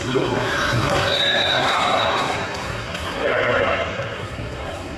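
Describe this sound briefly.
Volleyball play in a large, echoing sports hall: the ball struck and bouncing on the court, short high squeaks of shoes on the floor, and players' voices and shouts.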